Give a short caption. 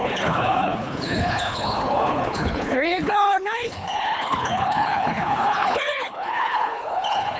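Basketball game in a gym: the ball bouncing on the hardwood court again and again.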